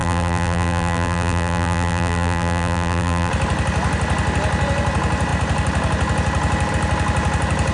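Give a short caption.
Engine-driven mobile rice huller running steadily while husking paddy: a fast, even engine beat with a steady high whine from the spinning machinery.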